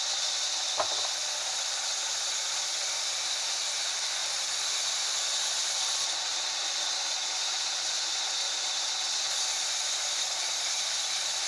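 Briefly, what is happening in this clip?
Sawmill band saw running and ripping through a log, a steady loud high hiss and whine of the blade in the wood.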